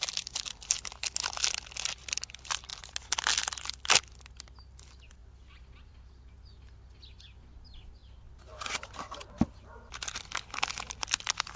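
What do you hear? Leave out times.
Soap packaging being handled and unwrapped by hand: plastic wrappers crinkling and paper and cardboard wrapping tearing, with many sharp clicks and taps as boxes and bars are picked up and set down.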